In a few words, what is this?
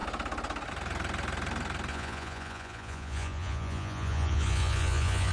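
tractor engine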